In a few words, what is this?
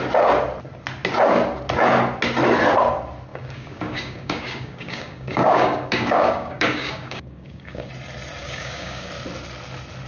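ladle stirring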